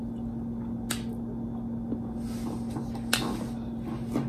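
Close-up eating sounds: a few sharp, wet mouth clicks and lip smacks as stewed turkey neck meat is sucked off the bone and the fingers. A steady low hum runs underneath.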